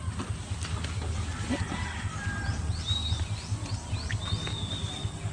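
Birds chirping in the open countryside, with short high whistled notes repeating a few times and a few quick falling chirps midway. Under them runs a steady low rumble.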